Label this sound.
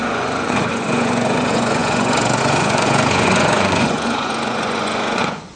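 food processor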